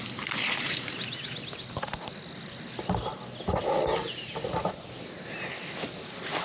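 Steady high-pitched drone of an insect chorus, with a few short rustles and knocks from handling garden plants, the loudest a cluster of them about three and a half seconds in.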